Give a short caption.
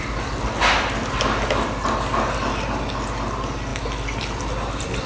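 Close-up eating sounds: Maggi instant noodles being slurped and chewed, with wet mouth clicks and smacks.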